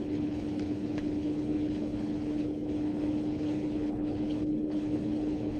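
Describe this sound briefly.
Steady mechanical hum holding one low pitch.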